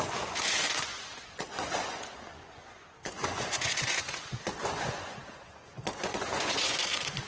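Fireworks going off in an irregular series of sharp bangs, each run followed by dense crackling, with several bangs in quick succession past the middle.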